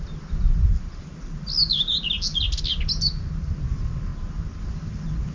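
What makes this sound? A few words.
songbird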